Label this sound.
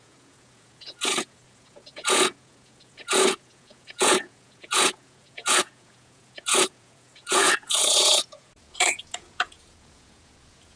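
hand sewing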